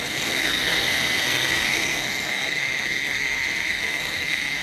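Electric food processor running steadily, a high motor whine over a grinding hiss, as it chops cauliflower leaves.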